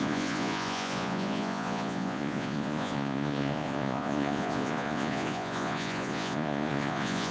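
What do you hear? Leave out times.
Several autocross touring cars racing together on a dirt track, their engines overlapping and revving up and down continuously through the gears.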